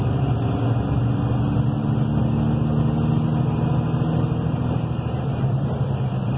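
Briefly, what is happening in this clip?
Truck's diesel engine running steadily under load, heard from inside the cab, with road noise.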